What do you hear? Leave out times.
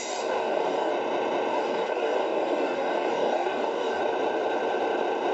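Simulated diesel truck engine sound from the Tamiya Scania R620 RC truck's MFC-03 sound unit, running steadily through its small speaker.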